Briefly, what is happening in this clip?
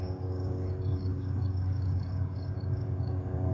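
Diesel locomotive air horn, CN 421's, sounding one sustained chord.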